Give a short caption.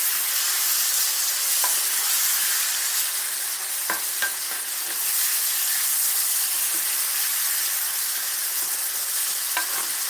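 Diced lamb sizzling steadily as it fries in oil and soy sauce, stirred with a wooden spatula that knocks against the pan now and then in sharp clicks.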